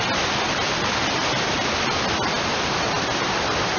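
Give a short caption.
Waterfalls and rapids of the Una river: water cascading over rock ledges in a steady, even rush.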